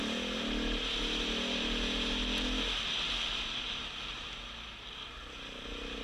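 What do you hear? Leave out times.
KTM 500 EXC dirt bike's single-cylinder four-stroke engine running while riding a dirt road, its revs rising and falling.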